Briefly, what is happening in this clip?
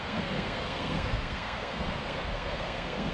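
Ocean surf breaking against the foot of rocky sea cliffs, a steady rush of churning water, with wind on the microphone.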